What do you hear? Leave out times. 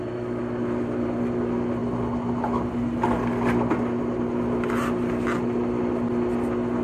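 Benchtop drill press running with a steady motor hum while its bit drills through a Lexan polycarbonate sheet, with short scraping sounds now and then as the bit cuts the plastic.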